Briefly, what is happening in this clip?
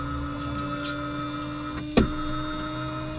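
Tecnam P2008's electric flap motor running during a preflight flap check, over a steady electrical hum whose pitch slowly rises.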